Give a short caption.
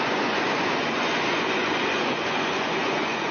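Freight train wagons rolling past on the rails with a steady rumble and clatter of wheels.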